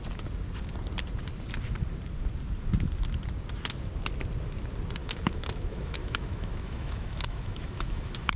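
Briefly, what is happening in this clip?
Large outdoor wood fire of big blocks and timber burning, with sharp irregular crackles and pops over a steady low rumble.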